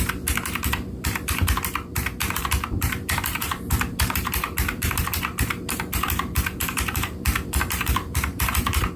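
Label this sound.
calculator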